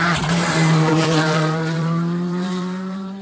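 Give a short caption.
Rally car engines. First a car passes at speed with its engine note rising and falling.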